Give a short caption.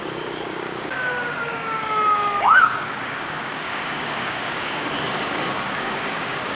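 Ambulance siren.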